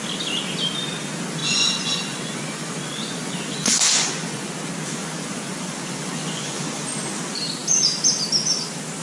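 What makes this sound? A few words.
air rifle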